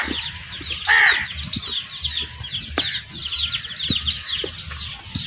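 Farmyard birds chirping steadily in quick short notes, with two louder falling calls about a second apart near the start.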